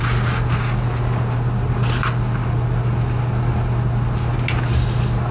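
Sheet of origami paper being folded in half and creased flat by hand: soft rustling with one sharper paper crackle about one and a half seconds in, over a steady low hum.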